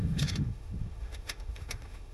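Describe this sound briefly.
Hand ratchet clicking in short, irregular runs as bolts are tightened on the front of a GM LS-style V8, with metal tools clinking.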